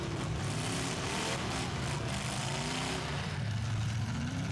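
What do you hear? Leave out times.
Several demolition-derby pickup truck engines running and revving at once, their pitch rising again and again over a steady loud rush of engine noise.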